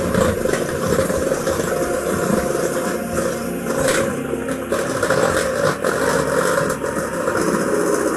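Electric hand mixer running steadily, its two wire beaters whipping egg yolks and sugar in a glass bowl, with a few clicks of the beaters against the glass.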